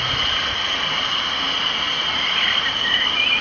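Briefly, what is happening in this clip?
Model railway goods train of open wagons running along the track with a steady high-pitched squeal.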